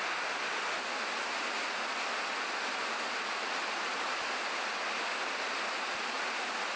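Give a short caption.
Steady heavy rain, an even hiss with no breaks.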